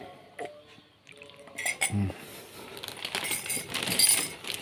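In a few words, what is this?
dishes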